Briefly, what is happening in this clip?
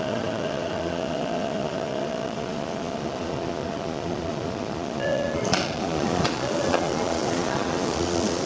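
Interior of a Tokyo Metro 6000-series subway car: the car's equipment hums steadily.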